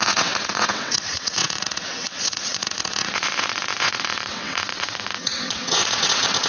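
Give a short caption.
Wire-feed (MIG) welder's arc crackling and hissing as beads are laid on the steel tubing of a fuel cell mount. There are several runs with short breaks between them.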